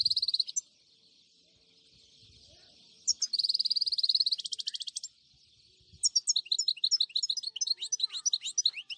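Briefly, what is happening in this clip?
European goldfinch singing in a cage.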